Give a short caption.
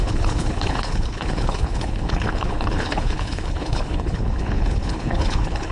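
Trek Fuel EX 8 full-suspension mountain bike descending loose rocky singletrack: steady wind rush on the microphone, with the tyres crunching over stones and the bike rattling and clattering.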